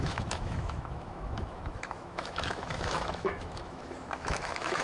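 Irregular light clicks and taps of sausages being laid onto a charcoal kettle grill's metal grate, over a low steady rumble.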